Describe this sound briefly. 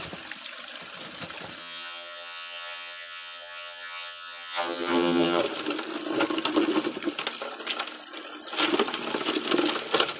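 Water gushing through a 6-inch highbanker's hopper and sluice as gravel is washed through it, with many small clicks and clatters of stones.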